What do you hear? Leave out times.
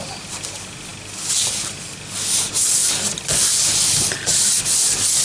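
Hands rubbing and smoothing patterned paper flat onto a cardstock card base.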